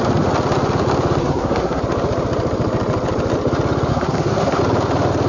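A small engine running steadily, with rapid, even firing pulses.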